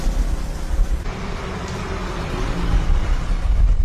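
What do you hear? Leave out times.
A motor vehicle passes on the road.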